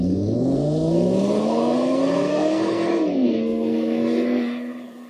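An engine revving: a steady idle that climbs smoothly in pitch for about two and a half seconds, drops back, holds briefly, then fades out near the end.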